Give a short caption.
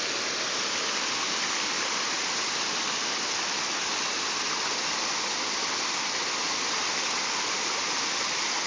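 Fast mountain river rushing over rocks in whitewater rapids: a loud, steady rush of water.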